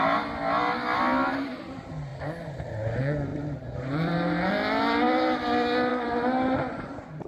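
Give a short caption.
Rally car engine revving hard through a gravel hairpin, its pitch rising and falling with the throttle.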